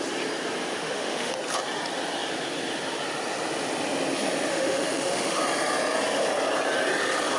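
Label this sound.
ambient noise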